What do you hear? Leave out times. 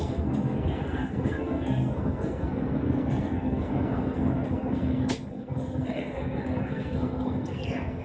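Cabin of a Renfe Civia electric commuter train running at speed.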